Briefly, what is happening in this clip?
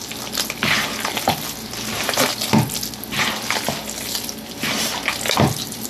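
Gloved hands kneading and squeezing raw ground-beef meatloaf mixture in a bowl.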